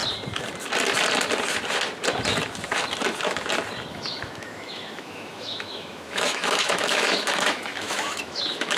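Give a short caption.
A plastic pouch crinkling and rustling in bursts as gear is handled and packed into it and into a fabric backpack, with faint bird chirps in between.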